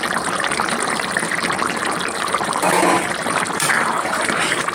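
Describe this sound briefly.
Marinated mutton sizzling and bubbling in oil and masala in a kadai, a steady hiss as the meat browns for kosha mangsho.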